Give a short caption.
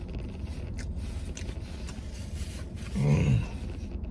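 Eating noises: a plastic fork scraping and picking at fries in a paper tray, with small clicks, over a steady low rumble in the truck cab.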